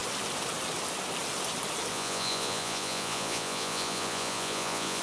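Steady, even hiss of background noise with a few faint ticks, unchanging throughout.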